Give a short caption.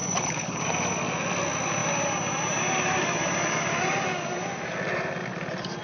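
Electric motor and geared drivetrain of a 1/10-scale RC4WD Trail Finder 2 crawler whining as it crawls slowly over dirt, the pitch wavering with the throttle.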